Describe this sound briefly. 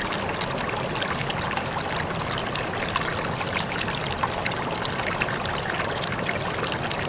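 A close-up river: water flowing steadily over rocks, with a continuous babbling rush dotted with many small splashes and droplet plinks.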